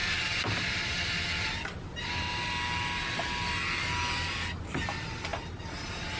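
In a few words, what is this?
electric motor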